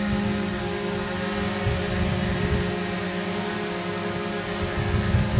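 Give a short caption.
Small folding-arm quadcopter drone hovering close by, its propellers giving a steady, many-toned buzz that holds level while the drone slowly turns in place.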